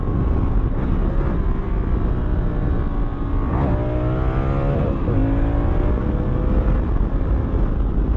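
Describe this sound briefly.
Honda Africa Twin motorcycle under way, its engine pitch climbing and dropping several times as it accelerates through the gears and eases off, over a constant heavy rush of wind and road noise.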